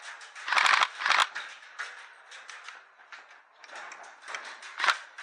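Irregular sharp clicks and snaps of varying loudness, typical of airsoft guns firing and BBs striking cover, the loudest about a second in and just after five seconds.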